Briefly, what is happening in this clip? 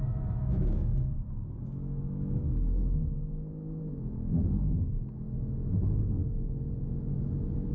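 Kia Stinger GT's 3.3-litre twin-turbo V6 driven hard around a racetrack lap, revs climbing through the gears and falling away under braking.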